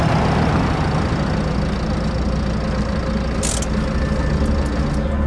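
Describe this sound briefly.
Ford Transit Connect van's engine running at low speed as the van rolls slowly up and comes to a stop, with a steady low hum.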